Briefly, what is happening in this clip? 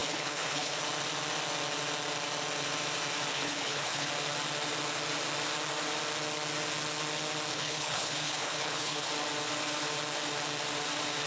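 Electric motors and propellers of a coaxial eight-rotor multicopter (MikroKopter Koax-Quadro X8) running steadily in flight, heard from a camera mounted on it: a steady hum of several tones over propeller hiss, its pitch shifting slightly now and then as the motors adjust.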